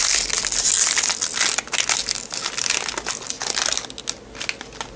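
Ink cartridge packaging being torn open and crinkled by hand: a faint, dense crackle for about four seconds that thins out to a few scattered ticks near the end.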